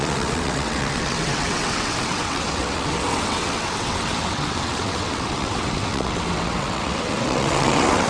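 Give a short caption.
Tram door warning signal.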